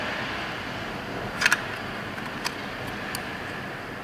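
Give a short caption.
Sharp plastic clicks and snaps, scattered and irregular, as the Wi-Fi water leak detector's plastic housing is fitted and twisted shut by hand.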